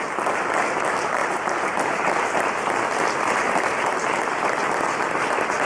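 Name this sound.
audience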